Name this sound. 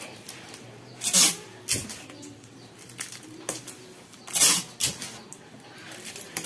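adhesive tape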